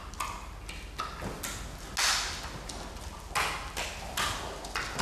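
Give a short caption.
Wet, bloody hearts being juggled, slapping into the hands on each catch.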